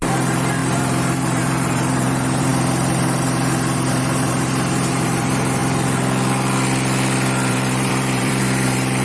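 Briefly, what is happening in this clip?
New Holland 3630 tractor's three-cylinder diesel engine running steadily under load as it pulls a disc harrow through the soil.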